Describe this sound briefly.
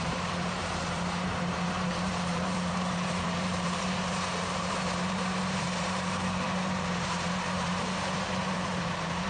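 Diesel engine of heavy earthmoving machinery running steadily.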